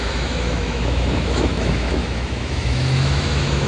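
Hankai Tramway Mo 701-type tram running away along the track, heard as a steady low rumble that is fading into the distance, under wind on the microphone; a steady low hum sets in about three seconds in.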